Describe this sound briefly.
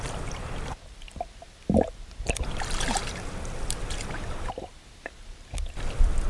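Lake water sloshing and gurgling as a plastic bottle is held under the surface and filled, the sound going muffled and quiet by turns as the camera dips under the water, with a few short gurgles.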